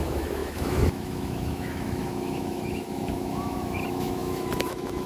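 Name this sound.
motorboat engine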